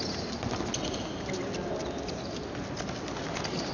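Futsal play on an indoor hard court: feet patter and the ball is struck in scattered sharp knocks, and rubber-soled shoes squeak on the floor near the end.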